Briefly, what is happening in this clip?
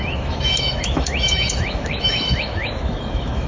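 Small birds chirping.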